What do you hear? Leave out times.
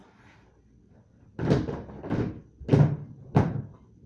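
Plastic storage bin and its snap-on lid being handled.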